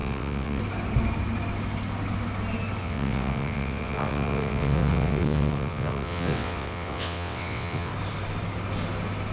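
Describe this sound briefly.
Dining-room ambience: a steady low hum.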